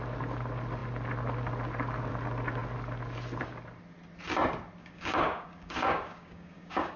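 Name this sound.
knife chopping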